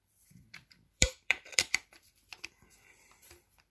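Metal clicks and clinks of a T-handle hex key working the steel milling-machine vise, with a scatter of sharp ticks; the loudest click comes about half a second in.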